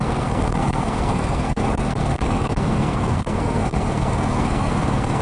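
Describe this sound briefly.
Royal Enfield Bullet single-cylinder engine running under way while riding, with road and wind noise.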